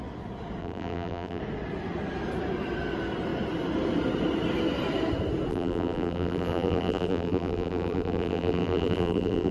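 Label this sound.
subway train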